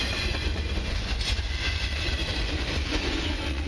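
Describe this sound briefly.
Long freight train of TTX intermodal well cars rolling steadily past: a continuous low rumble of steel wheels on rail, with repeated clicks of wheels passing over rail joints.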